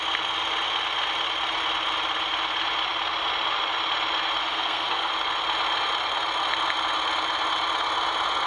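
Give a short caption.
Sound-fitted OO-gauge Class 20 model diesel locomotive playing its diesel engine sound through its onboard speaker as it runs, growing a little louder as it draws closer. The sound never cuts out, showing the track has no dead patches.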